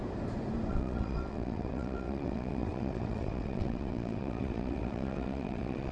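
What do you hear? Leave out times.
Onboard running sound of a JR E233-1000 series electric train pulling out of a station: a steady rumble of wheels on rail.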